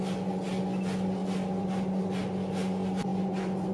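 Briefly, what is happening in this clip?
Rapid rasping strokes of a large blade cutting into a giant bluefin tuna, over a steady low machine hum. The strokes pause briefly a few times.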